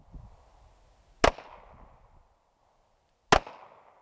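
Two pistol shots from a Smith & Wesson Bodyguard 380, a compact .380 semi-automatic, about two seconds apart, each followed by a short echo.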